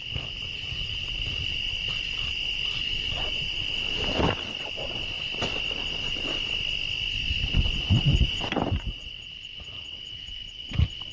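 Crickets chirring in one steady, unbroken high drone, with a few brief knocks and rustles of handling close by.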